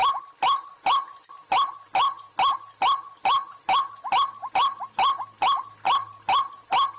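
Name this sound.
waterhen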